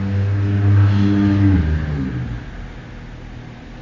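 A woman humming one long, low, steady note that dips in pitch and fades out a little past halfway.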